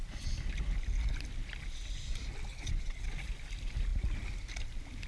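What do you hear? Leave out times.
Kayak paddling: a double-bladed paddle stroking through calm water in repeated surges, with water rushing along the plastic hull, muffled and heavy in the low end as heard through a GoPro's waterproof housing.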